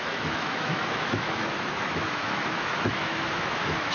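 Heavy rain pouring down in a steady, dense hiss.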